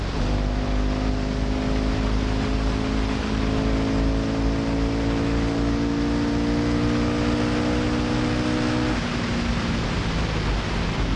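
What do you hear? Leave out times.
Engine of a Ducati-powered classic racing sidecar at race speed, heard from on board with steady wind rush. The revs are held high on the straight.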